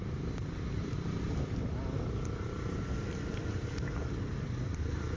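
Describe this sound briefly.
Yamaha FZS single-cylinder motorcycle riding through a flooded street in rain: a steady rumble of engine, wind buffeting the microphone and tyres running through water, with a few sharp ticks.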